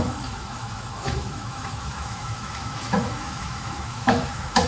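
Wooden spatula stirring sheep's heart and offal in a non-stick frying pan, with a few short knocks of the spatula against the pan over a faint steady sizzle of the bubbling cooking liquid.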